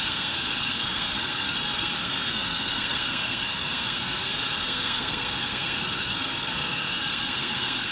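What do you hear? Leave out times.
Hoover Power Scrub Deluxe carpet cleaner's suction motor running with a steady rush of air and a high whine, driving the air-turbine brush heads, which spin on a freshly replaced bearing.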